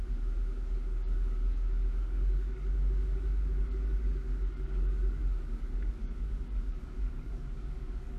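A car driving along a paved road, heard through a camera mounted on the outside of the car. There is a heavy, steady low rumble of wind and road noise on the microphone, with a steady hum from the moving car over it.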